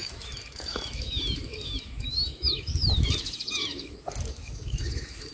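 Wild birds calling on a riverbank: repeated short, downward-sliding chirps from several birds, with a quick trill about three seconds in, over a low rumble.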